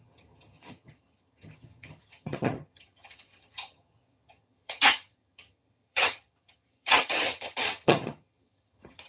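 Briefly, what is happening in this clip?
Clear packing tape being pulled off its roll: several short rips.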